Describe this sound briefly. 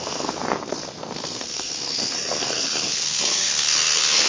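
A vehicle passing.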